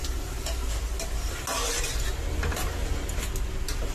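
Puris deep-frying in hot oil in a kadai, sizzling steadily, while a wire-mesh skimmer scrapes and clicks against the pan as it lifts them out, with a sharper clink a little under two seconds in.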